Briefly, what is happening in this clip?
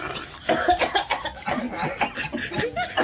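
A person coughing repeatedly.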